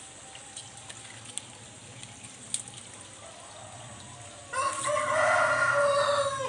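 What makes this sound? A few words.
rooster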